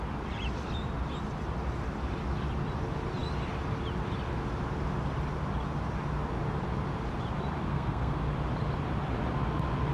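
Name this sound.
rumble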